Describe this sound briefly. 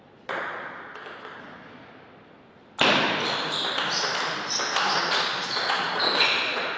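Table tennis rallies: the ball clicking off the bats and the table in quick runs of sharp, ringing hits, three rallies with short pauses between points.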